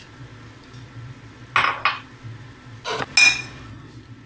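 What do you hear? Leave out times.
Glass bowl knocking against the rim of a patterned mixing bowl.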